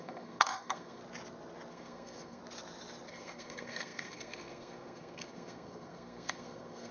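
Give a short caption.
Hands handling cardstock and small metal-and-plastic spring clamps on a tabletop: soft scrapes and a few light clicks and knocks.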